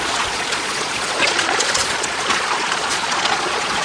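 A small, shallow mountain stream trickling steadily over stones, with a few faint light clicks.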